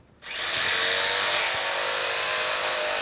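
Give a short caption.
Electric carving knife running as it slices through a roast stuffed pork leg.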